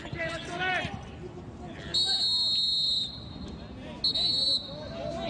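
Referee's whistle blown for a foul: one long, shrill blast of about a second, then a shorter second blast.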